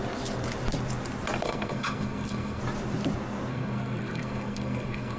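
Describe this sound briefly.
Butter and its paper wrapper being handled.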